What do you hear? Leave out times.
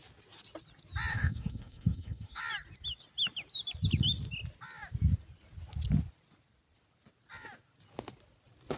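Birds calling.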